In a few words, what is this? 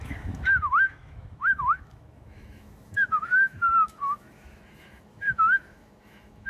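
whistling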